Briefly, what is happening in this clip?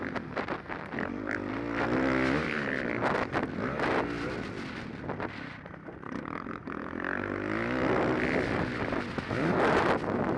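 Dirt bike engine revving hard, its pitch climbing and dropping off again and again, with wind rushing over the rider-mounted camera microphone.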